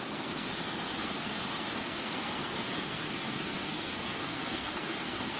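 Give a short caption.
Freight train wagons rolling past on the rails, a steady, unbroken noise of wheels on track from a long train of covered and open freight wagons.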